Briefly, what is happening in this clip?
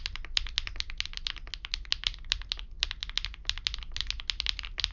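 Touch-typing on a Neo Ergo mechanical keyboard with factory-lubed HMX Cloud linear switches and GMK keycaps, the LY stems softening the bottom-out clack.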